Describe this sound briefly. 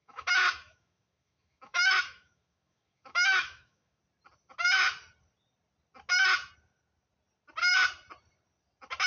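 Red junglefowl calling.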